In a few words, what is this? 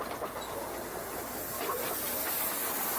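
miniature train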